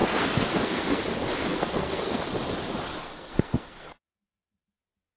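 Water splashing and churning as a retrieving dog plunges and swims out through marsh water, mixed with wind on the microphone, with two sharp knocks near the end. The sound cuts off abruptly to silence about four seconds in.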